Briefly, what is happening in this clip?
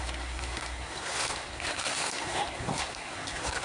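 Plastic courier mailer bag crinkling and rustling in irregular bursts as it is handled and opened.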